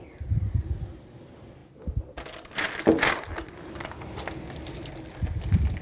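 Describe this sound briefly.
Protective plastic film being peeled off and crinkling, in irregular bursts with quieter handling noise between.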